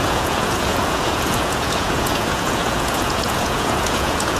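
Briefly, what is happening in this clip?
Steady rain falling: a continuous hiss of rain with many small, sharp drop ticks scattered through it.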